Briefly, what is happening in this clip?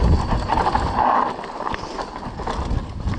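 Mountain bike riding fast over a rough dirt trail: heavy wind buffeting on the microphone, mixed with the rattle of the bike and its tyres on the ground.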